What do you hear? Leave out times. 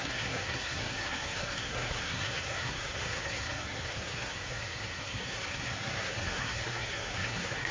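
Pond waterfall running steadily, its water splashing down beneath a dome of ice.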